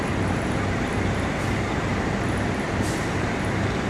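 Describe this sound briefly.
Steady low hum and rumble of diesel trains running at a station, with a few faint high clicks.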